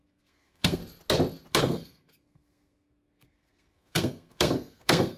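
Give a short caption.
Hammer blows driving Flexco BR rivets down through a guide block into the fastener plates and conveyor belt, the initial set of the rivets. The blows come in quick sets of three, six sets in all, each blow a sharp metallic clang.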